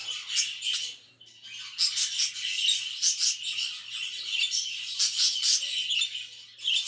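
Several caged budgerigars chattering and warbling together, with sharp chirps and squawks over a steady low hum; the chatter eases off briefly about one and a half seconds in.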